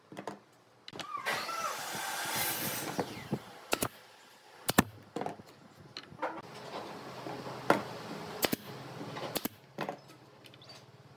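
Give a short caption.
Scattered sharp knocks and taps of pine boards being handled and set into a wooden chair frame.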